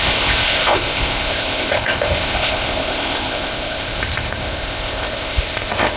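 Steady hiss of a high-heat gas wok burner and food sizzling in the Chinese wok, with a metal ladle clinking and scraping against the wok a handful of times.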